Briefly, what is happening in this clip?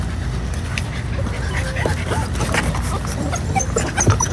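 Young white retriever puppies panting as they play.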